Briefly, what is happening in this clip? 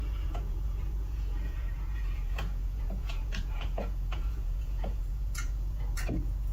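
Scattered light clicks and taps at an uneven pace as small plastic slime containers are handled and set down beside a metal muffin tin.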